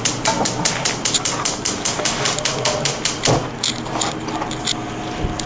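Gas stove burner's electric igniter clicking rapidly, about five clicks a second, as the burner is lit. The clicking stops about three seconds in, leaving a few scattered clicks.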